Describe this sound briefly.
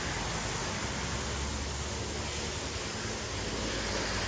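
Car engine idling: a steady low rumble with an even hiss over it.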